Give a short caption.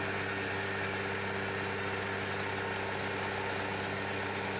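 Schlüter tractor's diesel engine running at a steady, unchanging speed.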